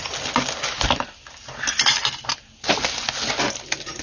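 Hands handling craft items taken from a mail package: scattered light clicks and small clinks, the sharpest about two seconds in, with brief quiet gaps between.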